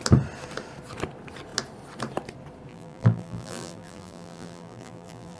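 Playing cards being handled on a tabletop: a scattering of sharp snaps and soft taps, with two firmer thuds, one under half a second in and one near the middle.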